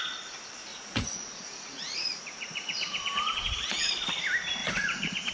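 Birds calling with short whistled notes and a fast ticking trill over a steady high insect hum, with three sharp knocks, about half a second in and twice near the end, from a metal garden hoe striking into a concrete planter.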